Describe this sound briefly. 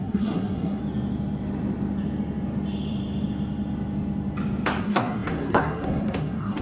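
Indoor tennis hall ambience: a steady low machine hum throughout.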